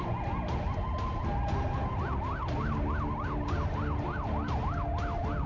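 Fire engine siren sounding. It starts as a quick, narrow warble and widens about two seconds in into a yelp that sweeps up and down about twice a second.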